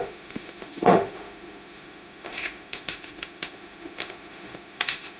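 Two sharp knocks about a second apart, then faint clicks and rustling of a cable being handled as a USB plug is fitted.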